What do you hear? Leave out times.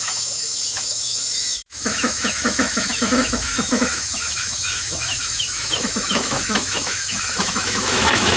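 Steady, high-pitched chorus of insects.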